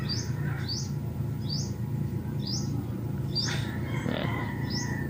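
A small bird chirping over and over, each call a short high chirp rising in pitch, repeated at an even pace of roughly one a second, over a steady low background hum.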